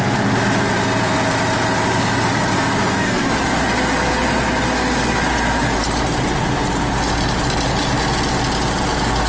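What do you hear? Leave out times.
A T-150K tractor's YaMZ diesel engine running steadily, heard from inside the cab while pulling a cultivator across the field.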